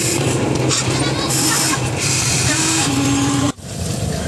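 Electric gear motors of a Huina RC excavator whining as the arm and bucket move, their pitch stepping up and down, with gravel clattering. The sound drops out briefly near the end, after which there is quieter gravel crunching.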